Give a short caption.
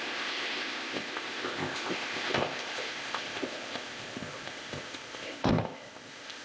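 Lifted Jeep on 37-inch tyres driving over loose rock inside a narrow mine tunnel: a steady mix of engine and tyres on gravel.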